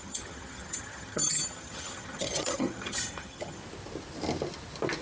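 Light metallic clicks and clinks of small steel tools and parts against the air rifle's steel action. The two brightest clinks ring briefly, one about one and a half seconds in and another about three seconds in.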